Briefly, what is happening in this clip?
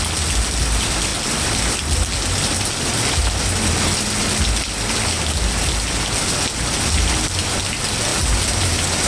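Steady rain falling on trees, grass and pavement: a dense, even hiss, with a low rumble underneath.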